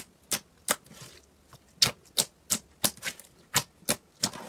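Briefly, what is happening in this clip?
Hands squeezing slime.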